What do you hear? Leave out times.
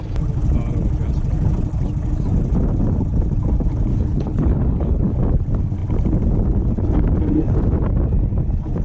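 Jon boat under way while trolling: a steady low rumble of the outboard motor mixed with wind buffeting the microphone.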